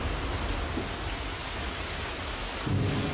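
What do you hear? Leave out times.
Heavy rain pouring in a storm.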